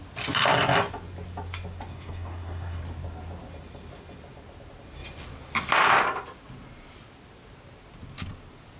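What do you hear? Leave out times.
Copper boiler parts clinking, scraping and knocking as they are handled and fitted together on a workbench.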